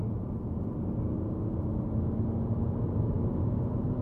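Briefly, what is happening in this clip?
Car engine accelerating hard through the gears, heard from inside the cabin: its pitch climbs, drops at each upshift and climbs again.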